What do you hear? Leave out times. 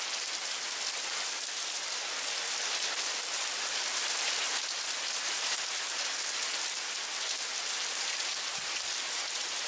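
Heavy rain pouring steadily onto the garden lawn, tree leaves and tiled roofs, an even hiss with no let-up.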